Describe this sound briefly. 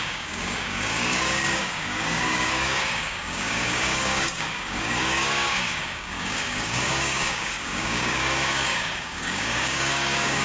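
Brush cutter engine running at work.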